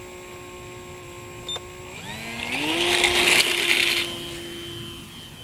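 Small brushless electric motor and propeller of a mini RC model Cessna 182 whining at low throttle, then rising in pitch about two seconds in as the throttle is opened for the takeoff. A loud rushing noise comes with the climb in pitch for about two seconds, then the whine holds steady and fades.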